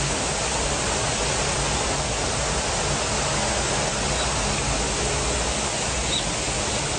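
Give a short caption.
Steady outdoor rushing hiss.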